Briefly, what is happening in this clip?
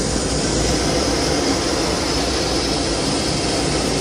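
Steady jet aircraft noise on an airport ramp.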